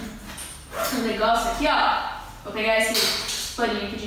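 A woman's voice in a few short spoken phrases, separated by brief pauses.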